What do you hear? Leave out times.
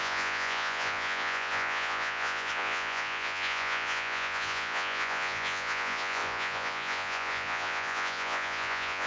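An audience applauding steadily: many people clapping at once.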